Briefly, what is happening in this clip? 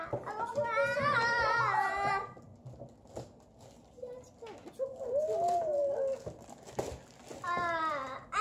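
Young children's voices babbling and calling out.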